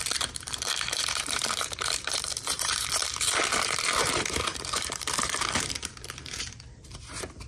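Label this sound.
booster pack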